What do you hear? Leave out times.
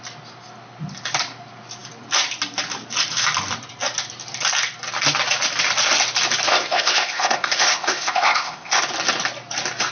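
Crinkling of a trading card pack's foil wrapper being torn open and cards handled in plastic sleeves: a run of irregular sharp crackles.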